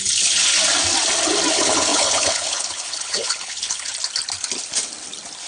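Water poured from a large metal pot into a shallow copper basin, splashing and rushing loudest for the first two or three seconds, then running on more lightly.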